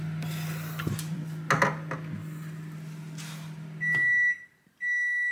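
A microwave oven running with a steady hum, with a couple of knocks about one and a half seconds in. The hum stops about three and a half seconds in and the oven gives long beeps about once a second, signalling that its cycle has finished.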